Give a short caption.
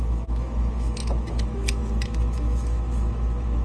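A steady low mechanical drone with several held tones, like a running machine, with a few light clicks and taps from hands handling the hose, clamp and metal fittings.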